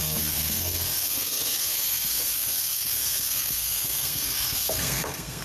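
Chopped tomatoes sizzling in hot oil as they are stirred into a fried onion, ginger-garlic and spice masala with a spatula in a nonstick kadhai. The sizzle drops and softens a little past four and a half seconds in.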